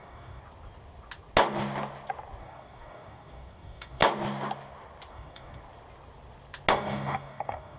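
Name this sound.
pistol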